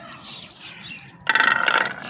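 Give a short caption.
Glass marbles rolling down the wavy grooves of a HABA wooden marble slope, clicking and clattering against each other and the wood.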